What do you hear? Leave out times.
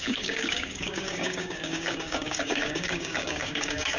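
Wire whisk beating flour and water into a wet batter in a plastic bowl: a quick, irregular run of wet squelching and light clicks of the whisk against the bowl.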